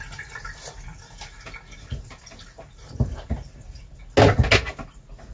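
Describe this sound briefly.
Handling sounds inside the plastic tub of a portable twin-tub washing machine: faint drips and small clicks.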